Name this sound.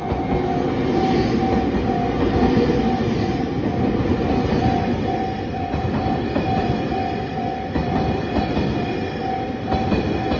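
freight train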